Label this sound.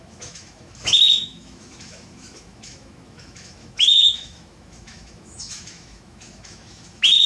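canary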